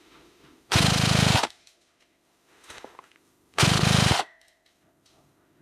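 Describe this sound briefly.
An airsoft rifle firing four short full-auto bursts of rapid shots, close and loud. There is a single sharp snap shortly before the last burst.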